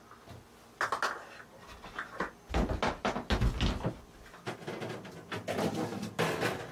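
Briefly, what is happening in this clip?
Kitchen clatter as dishes, utensils and cupboard doors are handled.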